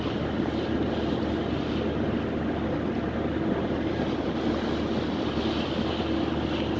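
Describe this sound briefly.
Steady hum of a ship's engines and propellers under way, with water rushing along the hull and wind on the microphone.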